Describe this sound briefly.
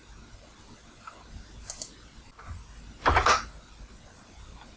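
A few faint computer mouse and keyboard clicks over near silence.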